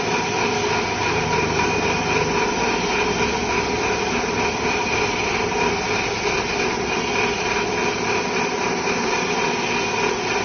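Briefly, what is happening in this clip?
A steady machine drone holding several constant tones, with no breaks or changes.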